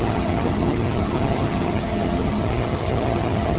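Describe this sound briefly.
Inside a moving 8500-series electric train car with Hitachi traction motors: steady running noise from wheels, rails and motors, with a low hum and a higher motor tone that fade in and out.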